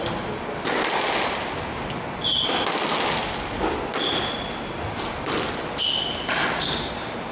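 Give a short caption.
Squash rally.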